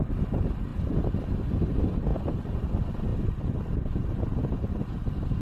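Wind rushing over the microphone of a moving vehicle, with road and vehicle noise beneath: a loud, uneven low rumble that flutters constantly.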